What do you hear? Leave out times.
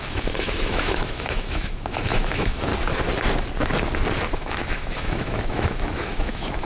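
Long acrylic nails handling and tapping a small plastic pump bottle and items in a fabric cosmetics pouch: soft rustling and scattered clicks.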